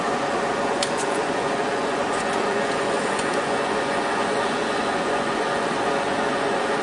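Steady whir of a running fan at an even level, with a couple of faint ticks about one and two seconds in.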